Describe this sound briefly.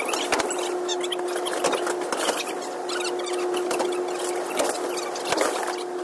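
Extendable roller conveyor running in a trailer: a steady droning tone that cuts out briefly at regular intervals, over continuous rattling and knocks of cardboard boxes moving along the rollers and being handled.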